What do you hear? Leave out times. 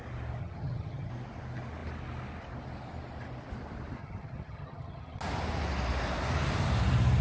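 Road traffic at a city intersection: a steady low engine and tyre rumble.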